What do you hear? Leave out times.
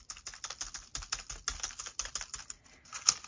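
A makeup sponge dabbing acrylic paint through a plastic stencil onto crumpled kraft packing paper.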